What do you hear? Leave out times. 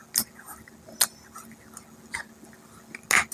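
Close-up eating sounds: crisp, irregular crunches as a hard white bar is bitten into, with chewing between the bites. A faint steady hum sits underneath.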